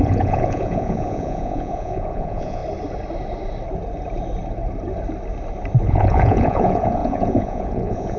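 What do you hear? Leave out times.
Underwater sound of scuba breathing: a steady dull low rush.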